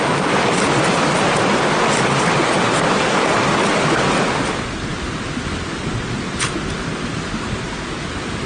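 Woodland stream rushing steadily over rocks, with a few faint clicks. About five seconds in it drops to a quieter, thinner hiss, and a little later comes one sharp strike.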